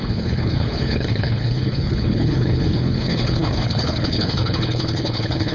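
Jeep Grand Wagoneer engine running steadily as the truck creeps its front tyre up a ramp, with a single knock about a second in.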